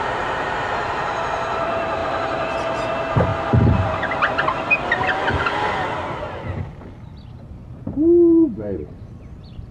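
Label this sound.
power drill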